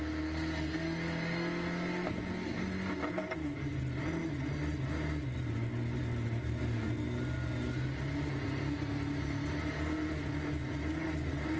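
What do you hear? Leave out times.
1300 stock car's engine heard from inside the cockpit, running hard under race load. Its pitch drops several times as the car lifts off and climbs again as it accelerates around the track.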